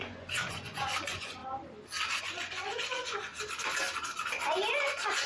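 Rapid scratchy rubbing noise, sparse at first and continuous from about one and a half seconds in, with faint voices near the end.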